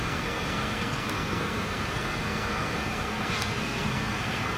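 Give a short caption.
Steady low rumble of a light-power consist of Union Pacific EMD diesel locomotives approaching slowly from a distance, mixed with road traffic noise.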